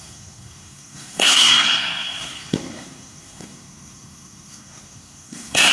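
Baseball bat hitting balls twice, about one and a half seconds in and again about five and a half seconds in. Each hit is a sharp crack with a ringing tail that echoes away. The second hit is followed a moment later by another knock.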